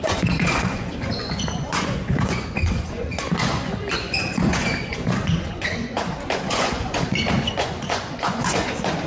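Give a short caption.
Badminton play in a sports hall: sharp racket strikes on the shuttlecock, footfalls and short high shoe squeaks on the court floor, echoing in the hall with background voices.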